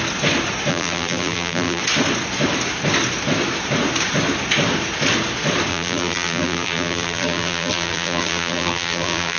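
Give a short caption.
Old black stationary diesel engine running steadily with a fast rhythmic beat, driving a flat belt and line shaft that turn a chakki flour-mill grinder; a hissing, clattering noise from the belt and mill runs over the engine beat.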